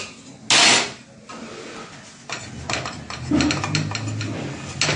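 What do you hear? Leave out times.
Cookware being handled.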